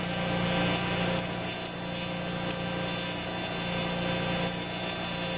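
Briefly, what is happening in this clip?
TIG welding arc buzzing steadily as the aluminum frame is welded and filler rod is fed in.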